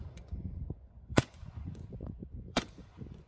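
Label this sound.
suppressed pistol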